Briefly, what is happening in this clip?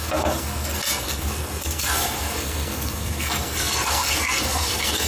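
Flat spatula stirring and scraping chopped bottle gourd and prawns around a wok of fried spice paste, with irregular scrapes against the pan over a light sizzle. A steady low hum runs underneath.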